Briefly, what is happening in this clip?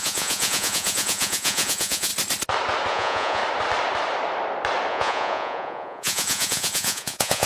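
M60 machine guns firing blanks in long automatic bursts.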